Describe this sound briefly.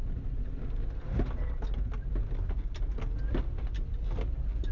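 A 4x4's engine and drivetrain droning steadily at a slow trail pace, heard from inside the cab, with frequent knocks and rattles as it rolls over ruts and rocks on a dirt track.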